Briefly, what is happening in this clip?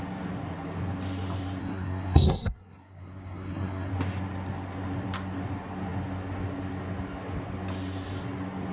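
Ultrasonic plastic welder spot-welding clear PET blister clamshell trays.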